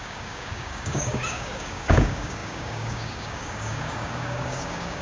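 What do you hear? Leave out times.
Outdoor town ambience.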